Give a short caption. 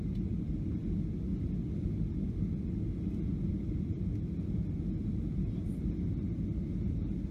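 Steady low roar inside the cabin of a Boeing 737-700 in flight, from airflow and its CFM56-7B engines, with a faint steady high whine above it.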